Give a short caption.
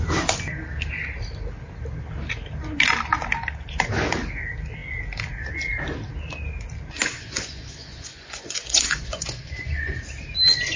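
Chickens clucking, with birds chirping, over scattered sharp knocks and clinks.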